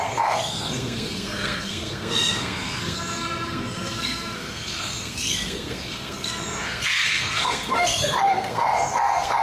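Livingstone's turaco calling: a rapid series of hoarse, barking notes, about four a second, that breaks off just after the start and starts up again about seven and a half seconds in. Softer chirps fill the pause.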